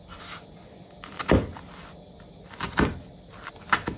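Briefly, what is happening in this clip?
Kitchen knife cutting through an onion and knocking on a wooden cutting board: a few sharp knocks.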